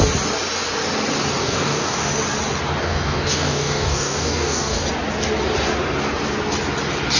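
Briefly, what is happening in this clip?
Aerosol can of adhesion promoter spraying onto a fiberglass bumper in three bursts.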